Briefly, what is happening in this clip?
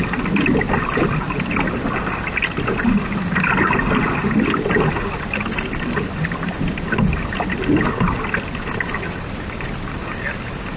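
Canoe paddles pulling through river water, with a splash and gurgle at each stroke over a steady rush of water along the racing canoe's hull.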